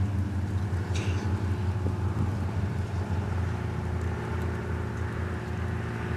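Low, steady engine rumble with an uneven throb that eases slightly about halfway through.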